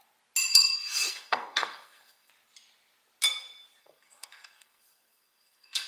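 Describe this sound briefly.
Chopsticks clinking and scraping against a ceramic bowl as kimchi is moved into it.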